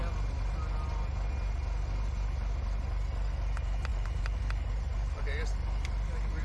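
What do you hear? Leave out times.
Cessna 175's piston engine running steadily at low power on the ground, heard from inside the cockpit with the propeller turning. It is an engine run made to bring out an oil leak.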